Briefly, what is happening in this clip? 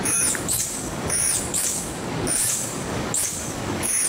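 Philippine tarsier calling.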